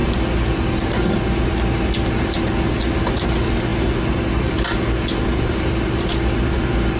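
Irregular small clicks and taps of a hand tool and gloved fingers against a dialysis machine's front panel during screw repair, about a dozen, the loudest about four and a half seconds in, over a steady low hum.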